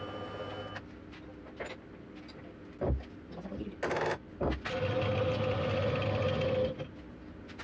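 Benchtop milling machine's motor whirring steadily, then stopping about half a second in. A couple of sharp knocks and a short rattling burst follow as work is done on the machine table, then a steady noise lasting about two seconds.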